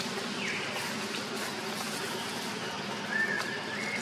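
Macaque calls: a short high squeak falling in pitch just under a second in, then a longer thin call that rises and holds near the end.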